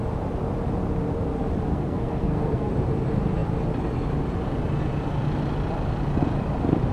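Honda ADV 160 scooter riding along, its single-cylinder engine running steadily under road noise, with a brief bump about six and a half seconds in.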